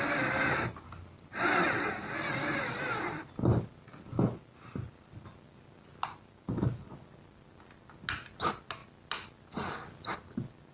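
Cordless drill driving a short screw through a metal keyhole hanger into wood, run in two bursts with its pitch wavering as the trigger is eased. Sharp clicks and knocks follow from the bit and screw being handled.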